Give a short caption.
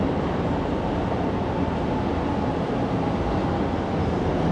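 Steady low background rumble.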